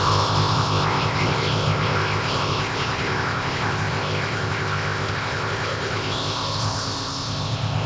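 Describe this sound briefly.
MX2 aerobatic aircraft's piston engine and propeller running at high power, heard from inside the cockpit over a steady rush of air.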